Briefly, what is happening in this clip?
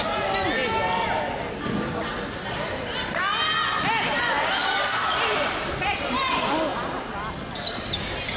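Basketball game sound on a hardwood court: sneakers squeaking in short, rapid chirps, a basketball bouncing, and shouting voices of players and spectators echoing in the gym.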